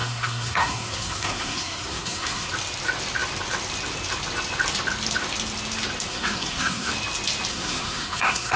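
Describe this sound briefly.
Wood carvers' chisels being driven into a relief panel with a wooden mallet: sharp, slightly ringing wooden knocks in quick runs of four to six strokes, with pauses between runs.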